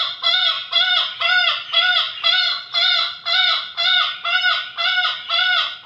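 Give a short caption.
Bekilus rooster crowing: a short call first.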